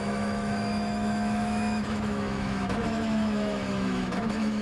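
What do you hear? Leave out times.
Porsche 911 GT3 R race car's flat-six, heard from inside the cockpit, running at a steady high pitch at full throttle.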